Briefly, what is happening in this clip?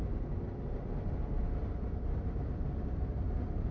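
Car driving, heard from inside the cabin: steady low engine and tyre rumble.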